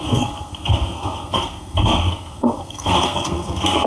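A hand mixing a wet flour, milk and egg dough in a glass bowl: intermittent soft squishing and scraping, with a few short sharp clicks.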